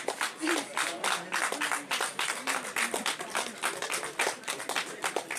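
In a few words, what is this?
clapping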